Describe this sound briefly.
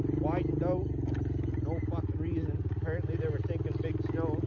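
Honda TRX250EX quad's single-cylinder four-stroke engine running while riding, its note rising and falling several times as the throttle is worked.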